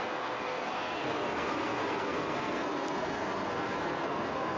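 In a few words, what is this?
traffic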